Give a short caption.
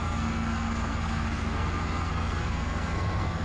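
A heavy truck's engine and road noise inside the cab while driving.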